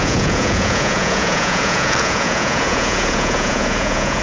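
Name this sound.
helicopter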